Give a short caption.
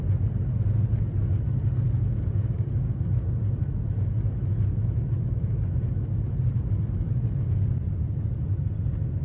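Airliner's wing-mounted jet engines at takeoff power, heard from inside the cabin during the takeoff run and initial climb: a loud, steady deep rumble with a faint high whine over it.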